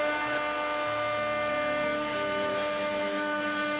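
6090 CNC router spindle running with a steady, many-toned whine while its round-nosed bit carves a pine board. Lower motor tones step to new pitches in the middle as the machine's axes change moves.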